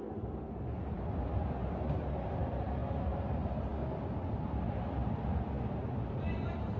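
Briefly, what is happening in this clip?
Stadium crowd noise.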